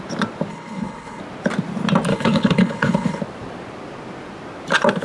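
Small plastic toy monster truck being handled in the fingers, giving runs of light plastic clicks and rattles: a dense run about one and a half seconds in and another short cluster near the end.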